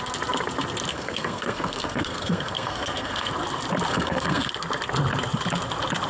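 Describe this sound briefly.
Water sloshing and bubbling around a camera held just at or under the surface, with many scattered clicks and crackles. The sound dips suddenly and briefly a few times.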